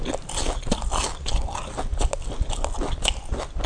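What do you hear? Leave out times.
Close-miked bites into a crusty, crumb-topped bread bun and steady chewing, with many small crunches from the crust.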